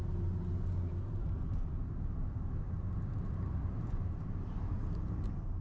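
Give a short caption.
Steady low rumble of a moving taxi minivan's engine and road noise, heard from inside the cabin.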